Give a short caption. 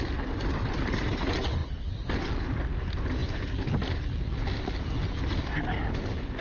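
Wind buffeting a chest-mounted action camera's microphone on a mountain bike at speed, with tyres on a dirt trail and the bike rattling and clattering over bumps.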